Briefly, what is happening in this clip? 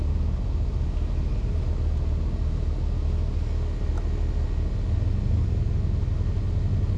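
Steady low mechanical rumble that runs without change, with a few faint clicks and taps on top.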